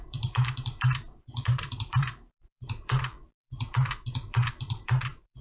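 Computer mouse and keyboard clicking in quick clusters, with brief silent gaps between them.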